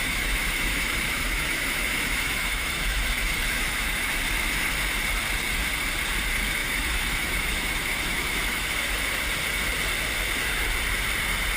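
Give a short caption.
River rapids rushing over boulders.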